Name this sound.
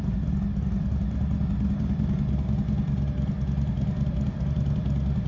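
motorcycle engine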